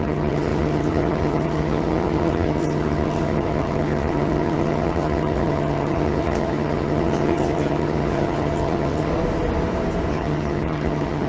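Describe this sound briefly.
Diesel engine of a Mercedes-Benz O405N1 city bus running steadily, heard from inside the passenger cabin.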